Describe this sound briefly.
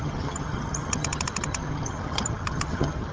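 Low rumble of wind buffeting the camera microphone, with scattered clicks and taps from handling a spinning rod and reel.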